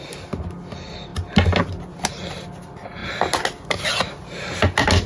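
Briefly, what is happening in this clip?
Clear plastic stamp case and stamping pieces being handled on a desk.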